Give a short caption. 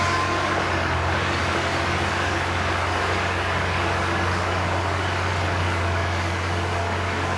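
Heavy diesel engine of a Liebherr 956 crawler excavator running steadily under load as it digs clay and swings a full bucket, with the engine of the Volvo FMX dump truck waiting beside it also running. A steady low drone with no sharp impacts.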